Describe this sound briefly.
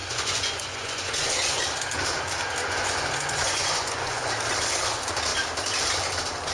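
Inside a 2010 Chevrolet 4500/ARBOC SOM27D cut-away bus under way: the GM Duramax 6.6 L V8 diesel runs under road noise while the body and interior fittings rattle.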